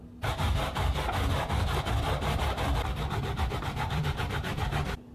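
Zucchini grated by hand on a stainless-steel grater: fast, even back-and-forth strokes, about seven a second. They start about half a second in and stop suddenly near the end.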